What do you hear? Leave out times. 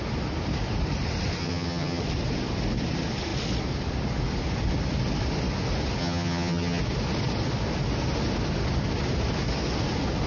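Ocean surf breaking and washing over dark rocks in a steady, continuous roar, with wind buffeting the microphone.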